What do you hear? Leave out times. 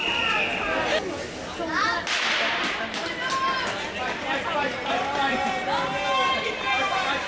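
Starting shot for a short-track speed skating race.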